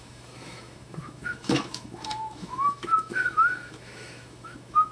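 A person whistling a few short notes of a tune, the pitch stepping and gliding up and down, starting about two seconds in. A single sharp knock comes just before the whistling.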